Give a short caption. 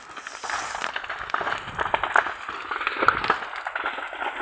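Dense, irregular crackling and snapping of dry brush and grass, many sharp pops close together.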